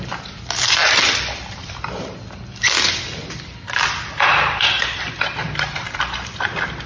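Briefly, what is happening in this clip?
Giant panda chewing bamboo shoots: irregular crisp crunches and snaps of the fibrous shoot between its teeth, a few of them louder bites.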